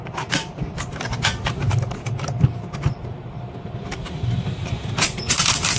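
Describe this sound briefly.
Handling noise from an RC semi-truck model and its lowboy trailer: scattered small clicks and knocks as the cab is picked up and the trailer's loading ramps are folded.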